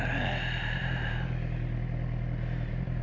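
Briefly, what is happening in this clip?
Suzuki GSX-R sportbike engine idling steadily, running cleanly now that its sticking secondary throttle valve actuator has been freed.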